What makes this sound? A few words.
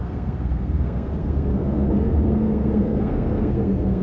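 rumble drone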